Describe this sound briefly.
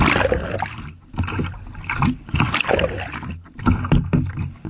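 Kayak paddle strokes heard from a camera mounted on the paddle: water splashing and gurgling as the blade dips in and pulls through.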